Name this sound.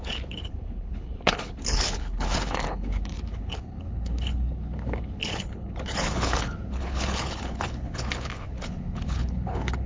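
utensils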